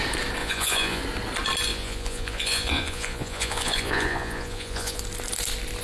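Raw spiny lobster shells clicking and cracking as they are set on a ceramic plate, cut with a metal tool and pried apart by hand. The sound is a scatter of sharp clicks and snaps, with a louder crack about three seconds in and another near the end, over a faint steady hum.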